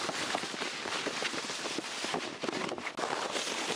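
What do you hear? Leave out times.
A sled sliding fast over packed, crusty snow.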